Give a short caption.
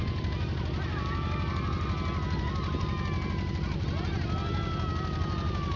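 Motorboat engine running with a steady low hum.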